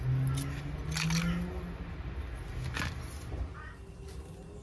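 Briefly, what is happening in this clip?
Scattered light clicks and taps of small metal parts and a little screw-type gear puller being handled on a workbench, over a faint low hum.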